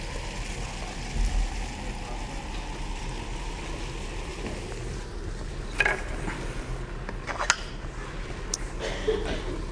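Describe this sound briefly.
Liquid nitrogen being poured into a thermos flask, with a steady hissing as it boils off.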